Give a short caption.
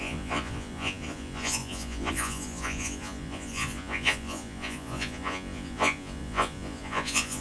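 Close-up mouth sounds of a person chewing a mini glutinous-rice donut.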